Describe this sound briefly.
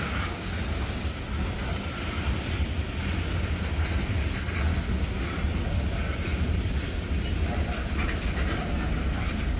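Freight cars of a Norfolk Southern manifest train (tank cars, covered hoppers and boxcars) rolling past at street level.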